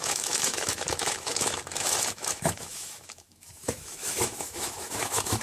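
Plastic packaging bags rustling and crackling as they are pressed and pushed down into a cardboard box, with a brief lull about three and a half seconds in and a few sharp snaps after it.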